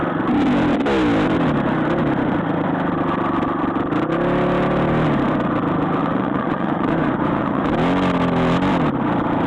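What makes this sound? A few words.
dirt bike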